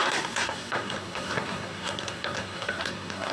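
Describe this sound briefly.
A screwdriver and hands clicking, tapping and scraping on the plastic case of a Comfort Zone CZ442WM ceramic heater as it is pried open, with small sharp clinks throughout.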